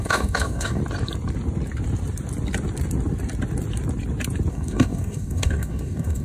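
Wood fire crackling, with scattered sharp snaps and pops over a low steady rumble.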